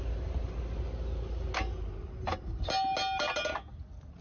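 The compressor of a Trane XL16i central air-conditioning unit hums without starting, which the technician puts down to the capacitor. About two seconds in there is a click, then a quick run of metallic clicks and clinks as the outdoor disconnect is pulled, and the hum stops.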